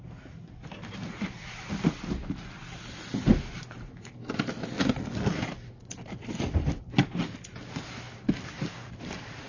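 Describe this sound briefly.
Cardboard shipping cartons being handled and opened: packing tape tearing, cardboard scraping and rustling, and irregular knocks as boxes are set down.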